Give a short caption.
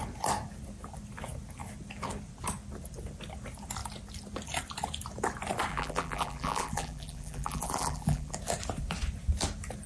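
A puppy biting and chewing a raw carrot: irregular sharp crunches, some much louder than others, with short pauses between bites.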